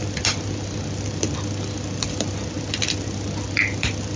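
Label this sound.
padlock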